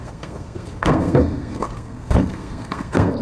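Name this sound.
meat handling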